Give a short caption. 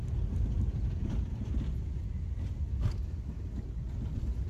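Steady rumble of a car's engine and tyres on the road, heard from inside the moving car.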